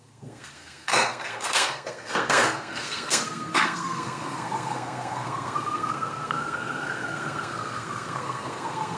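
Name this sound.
siren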